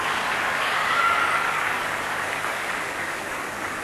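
Audience applauding, a steady even patter of clapping that swells slightly about a second in.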